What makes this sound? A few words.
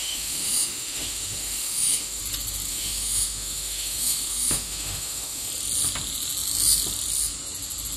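insects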